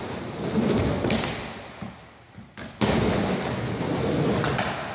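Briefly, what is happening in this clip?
Skateboard wheels rolling back and forth over a wooden mini ramp, the noise swelling and fading with each pass. A few sharp thuds of the board hitting the ramp.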